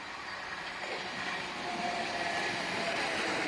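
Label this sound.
train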